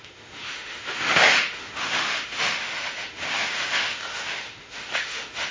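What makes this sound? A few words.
paper towel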